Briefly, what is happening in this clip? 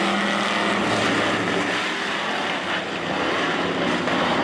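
A pack of dirt-track stock cars racing, their engines running together in a loud, steady drone.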